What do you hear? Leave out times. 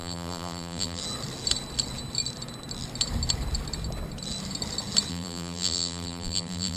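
A spinning fishing reel being cranked by hand, its handle and gears clicking irregularly as line is wound in.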